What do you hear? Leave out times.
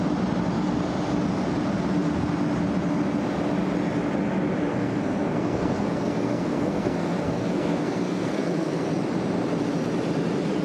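500 series Shinkansen train running in along the platform with a loud steady rush and a constant tone.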